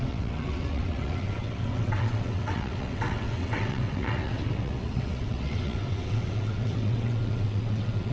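Construction-site noise: a steady low hum of heavy machinery running, with a run of about five sharp knocks roughly half a second apart around the middle.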